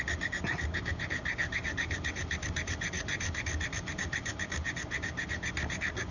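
Coarse 00 hand file rasping over hardened acrylic bite-plate filler on a mouthpiece, in quick, even back-and-forth strokes: the overfilled repair being filed down toward its rough shape.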